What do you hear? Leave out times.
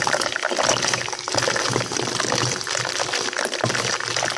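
Hands crushing and crumbling soaked lumps of cement in a tub of water: sloshing and splashing mixed with the gritty crumble of breaking chunks.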